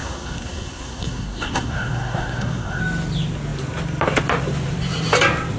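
A rooster crows once in the background about two seconds in, one held call. Near the end, aluminium steamer pot tiers clank sharply a few times as they are handled.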